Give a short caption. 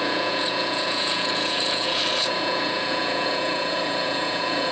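Small electric saw running steadily as its blade cuts through a foam skull pattern.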